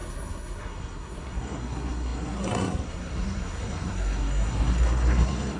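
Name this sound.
bus engine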